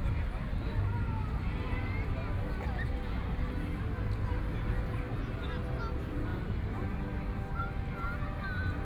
Bihu Park, Taipei City - Walk in the park
Walk in the park, Traffic Sound
Binaural recordings